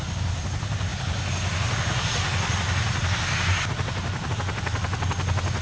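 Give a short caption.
CH-47 Chinook tandem-rotor helicopter hovering low, settling onto the ground and running there with its rotors turning: a steady low rumble with a steady high whine on top.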